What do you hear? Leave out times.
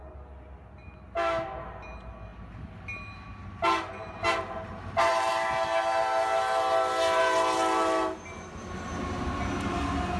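Freight diesel locomotive's air horn sounding for a grade crossing as the train nears: a long blast, three short ones.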